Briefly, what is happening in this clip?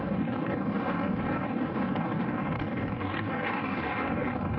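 Sustained rumbling roar of an atomic bomb explosion, steady and loud throughout, with a droning hum running through it.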